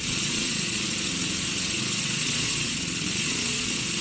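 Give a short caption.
A LEGO Technic model V-engine driven by a motor.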